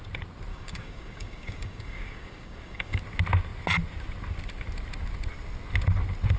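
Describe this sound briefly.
A rock climber's movement sounds picked up close by a helmet-mounted camera.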